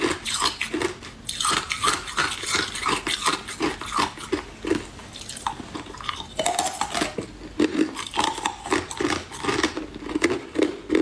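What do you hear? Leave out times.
Hard clear ice cubes being bitten and chewed: a continuous run of rapid, sharp crunches and cracks.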